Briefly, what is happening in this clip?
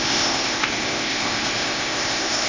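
Steady, even machine noise from a hydraulic brake-lining press workshop.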